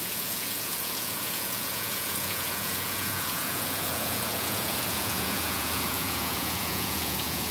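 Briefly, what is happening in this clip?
Heavy rain pouring steadily onto lawn, pavement and a flooded street.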